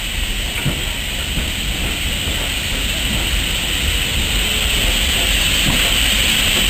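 Approaching steam locomotive, its steam hiss and low rumble growing steadily louder, with a few scattered knocks.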